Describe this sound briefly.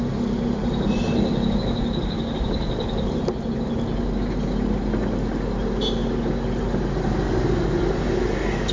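Engine and road noise heard from inside the cab of a moving vehicle: a steady low rumble.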